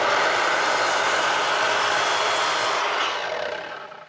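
Sliding miter saw running and cutting through a square wooden leg blank to trim its end. The motor spins down for the last second or so.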